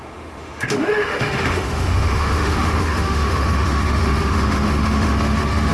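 Diesel bus engine being started: a click and the whine of the starter motor about a second in, then the engine catches and settles into a steady idle.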